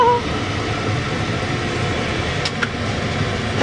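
A steady mechanical hum and hiss with no rhythm, and a brief voice sound in the first moment.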